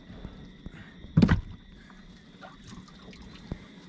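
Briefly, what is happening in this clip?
Caught fish being handled in a boat's fish box.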